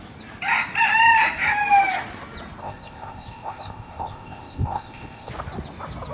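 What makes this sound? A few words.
rooster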